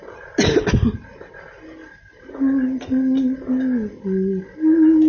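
A person coughs once, with a second short burst about a second in. From about two and a half seconds in, a person hums a tune in held notes that step up and down.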